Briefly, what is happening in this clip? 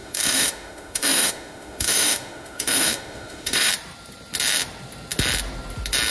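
MIG welder stitch-welding steel on a truck's frame rail.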